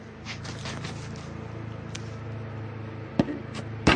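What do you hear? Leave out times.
Hammer blows on a hard surface: two sharp strikes, a pause.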